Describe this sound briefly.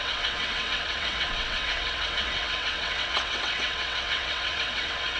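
Diesel engine sound from an HO-scale model locomotive's Tsunami sound decoder, played through its small onboard speaker.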